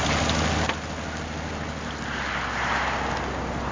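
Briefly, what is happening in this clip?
Railway snow blower working through hard-packed snow: a steady heavy engine rumble under the rushing hiss of snow being churned and thrown.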